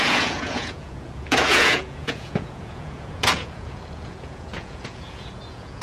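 Steel plastering trowel scraping lime-rich sand render, loading mix off the board and spreading it onto a brick wall: three scrapes of up to about a second each, with a sharp tap near the middle.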